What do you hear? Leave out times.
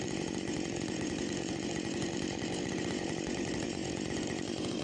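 Two-stroke chainsaw cutting into an ash trunk at full throttle.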